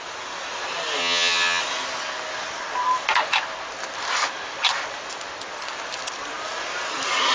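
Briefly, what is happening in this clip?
Small metal clicks and clinks as a pocket multi-tool's pliers and a ceramic lamp socket are handled on a wooden table.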